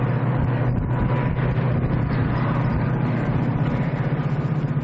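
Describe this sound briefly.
Diesel freight locomotive hauling a coal train, approaching: a steady low drone.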